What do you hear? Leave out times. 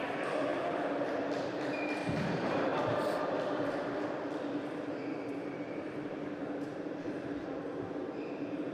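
Ambience of a large indoor hall: indistinct voices over a steady low hum, with a few scattered knocks.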